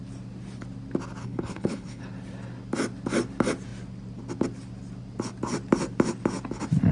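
Soft Ebony graphite art pencil scratching on sketch paper in quick strokes. The strokes are faint, come in clusters, and grow busier in the second half.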